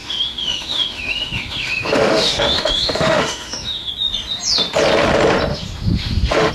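Birds chirping and warbling in the background, with two louder bursts of rustling, about one and a half and four and a half seconds in, as a glove and a cloth rag are handled.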